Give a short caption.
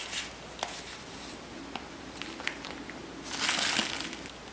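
Thin clear plastic bag crinkling while a small plastic spoon scrapes and clicks against a plastic tray, scooping powdery candy dough into the bag.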